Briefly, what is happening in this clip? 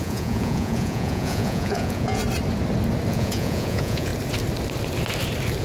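Wood fire in a small metal stove crackling, with scattered sharp pops and clicks over a steady low rumble.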